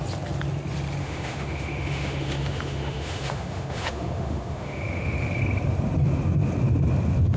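Two long, high pulsing trills from a small calling animal in the field, over a steady low rumble. From about six seconds in, a low, gusty rumble swells and grows louder toward the end.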